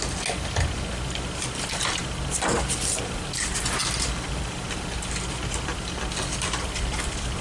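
Cut cardstock pieces being handled and pressed into place, with scattered light clicks and paper rustles, busiest in the first half.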